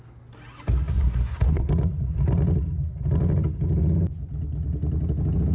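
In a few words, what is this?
motorcycle engine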